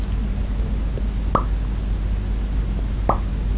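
Two short sharp clicks, one about one and a half seconds in and one near the end, over a faint low hum.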